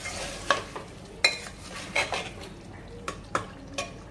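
Steel ladle stirring mutton and yogurt masala frying in oil in a pressure cooker pot: repeated scrapes and knocks of the ladle against the pot over a low sizzle.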